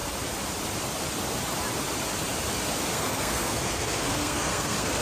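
Waterfall rushing: a steady roar of falling water that grows gradually louder.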